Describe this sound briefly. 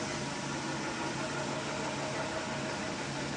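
Magellan boxmaker running steadily under power: a constant machine hum with a couple of held tones, unchanging throughout.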